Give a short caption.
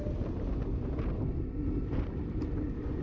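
Steady low rumble of wind and rolling road noise on a bicycle-mounted camera's microphone while riding.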